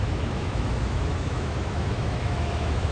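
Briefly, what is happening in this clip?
Steady city road traffic: cars and motorcycles driving past, with a constant low rumble.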